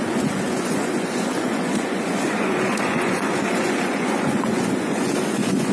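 Steady rushing wind noise on a phone microphone outdoors, with a faint steady hum underneath.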